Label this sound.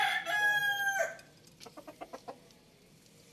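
rooster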